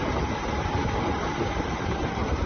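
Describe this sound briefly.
Motorcycle engine running at a steady road speed, heard from a moving motorcycle, with a steady rush of road and air noise.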